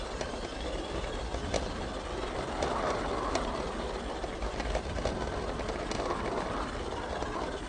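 Garden railway train running along its track: a steady rumble of the wheels on the rails, heard from on board, with a few sharp clicks here and there.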